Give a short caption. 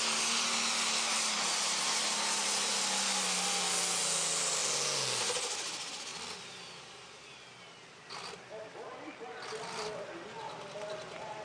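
Turbocharged diesel engine of an International Super/Pro Stock pulling tractor at full load.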